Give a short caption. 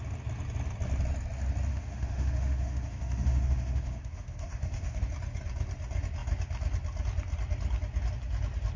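1965 Dodge Coronet 500's V8 engine running at idle with a loud, deep rumble as the car backs out and pulls away.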